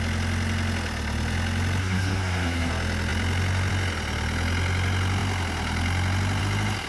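Off-road trial truck's engine pulling hard under load as the truck climbs over a fallen tree trunk, its pitch stepping up and down with the throttle, then easing off near the end.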